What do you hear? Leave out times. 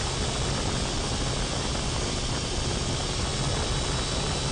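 Syma X8C quadcopter's motors and propellers whining steadily in flight, heard from the camera mounted on the drone, over a strong low wind rumble on the microphone.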